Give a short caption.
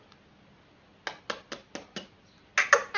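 Indian ringneck parakeet calling: four short sharp chirps.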